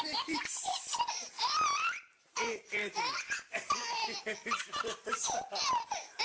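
Baby laughing in repeated high-pitched belly-laugh bursts, breaking off briefly about one and a half seconds in and again near the end.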